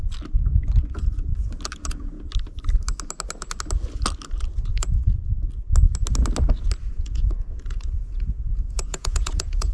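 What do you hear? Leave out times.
Multiplier trolling reel being cranked to bring in a hooked fish, its mechanism giving runs of rapid clicks, over a low rumble.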